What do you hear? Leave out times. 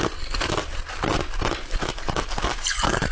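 Thin clear ice shell being bitten and chewed close to a clip-on microphone: a dense, continuous run of sharp cracks and crunches as the ice snaps and is ground between the teeth.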